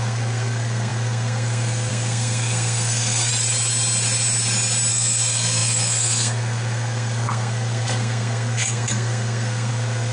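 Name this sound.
cordless drill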